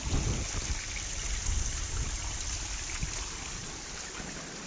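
Small stream trickling and splashing down a rocky gully, a steady hiss of running water. A low rumble on the microphone fades out over the first few seconds.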